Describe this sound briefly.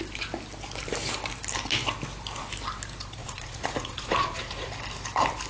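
A dog eating chunks of canned wet dog food from a bowl: irregular wet chewing and licking, made up of many short clicks.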